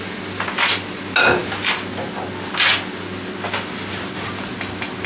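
A metal ladle knocking against a stainless steel mixing bowl: one sharp, ringing clang about one and a half seconds in, with a few softer knocks and scrapes around it.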